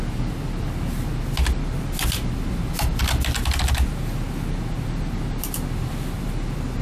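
Computer keyboard typing in short bursts of quick keystrokes, separated by pauses.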